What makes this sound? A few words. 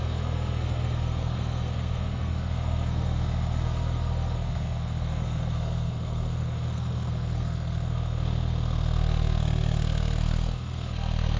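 tractor engine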